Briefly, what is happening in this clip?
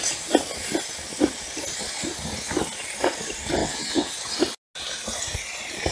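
Close-miked mukbang eating: steady chewing with many small wet clicks and smacks as mouthfuls of bibim naengmyeon noodles and grilled brisket are eaten.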